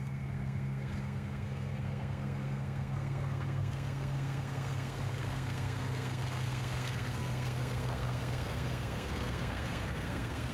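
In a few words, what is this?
pickup truck engine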